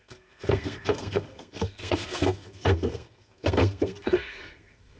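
Irregular dull knocks and rubbing, handling noise of someone shifting about on upholstered cushions and wooden fittings inside a small boat cabin; the noises come in clusters and die away near the end.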